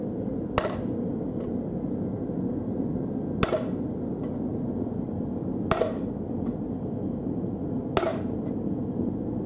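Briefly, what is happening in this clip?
Propane gas forge burner running with a steady rush.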